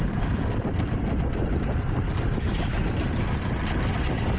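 Loud, steady wind on the microphone over open water: a continuous low rumble with a rushing hiss above it.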